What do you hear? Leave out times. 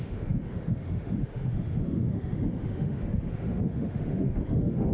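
Wind buffeting the microphone of a bicycle-mounted action camera while riding, a loud continuous low rumble, with road traffic swelling past a few times.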